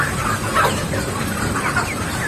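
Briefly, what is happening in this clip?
A large flock of young white broiler chickens clucking and peeping, many short calls overlapping without a break.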